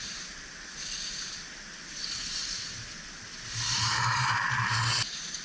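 Ski racer's skis carving and scraping across the snow as they pass close by, a loud rushing hiss that cuts off suddenly. Fainter scraping of skis comes and goes before it.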